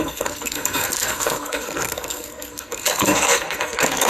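Scattered light clicks and taps with some rustling, a little busier from about three seconds in: small plastic toy kitchen pieces being handled.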